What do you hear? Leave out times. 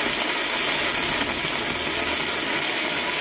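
An electric welding arc crackling and hissing steadily as metal is welded onto a rusty bayonet clamped in a vise.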